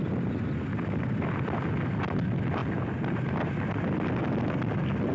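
Steady wind rush on the microphone of a Yamaha motorcycle riding at road speed, with the bike's engine running underneath.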